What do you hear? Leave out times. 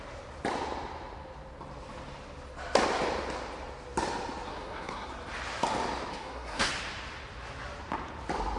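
Tennis ball bouncing on a clay court and struck by racket strings: about a dozen sharp knocks at irregular intervals, each with a short echo from a large indoor hall.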